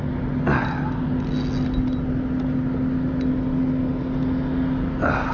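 A steady low engine hum over constant wind and water noise, with two short rushing sounds, one about a second in and one near the end.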